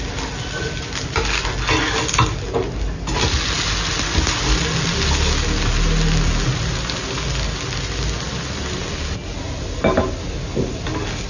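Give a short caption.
Dosa frying in ghee on a hot nonstick tawa over a high flame, sizzling steadily.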